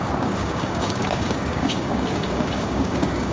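Moose calves browsing on cut birch branches: leaves rustling and small crackling clicks as they pull off and chew the leaves, with one sharper click about a second in.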